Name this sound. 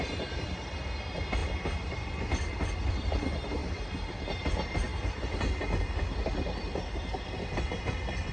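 freight train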